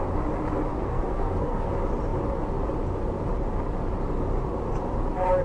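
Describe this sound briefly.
Steady road and engine noise inside a police patrol car driving fast on a highway, a continuous rumble.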